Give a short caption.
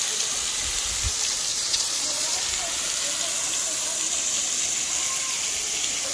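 Waterfall falling onto rocks: a steady rushing hiss of water and spray.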